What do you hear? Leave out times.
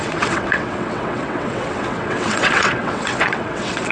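Scattered light clicks and taps over quiet room noise.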